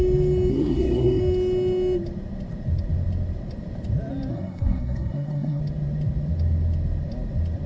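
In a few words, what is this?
car horn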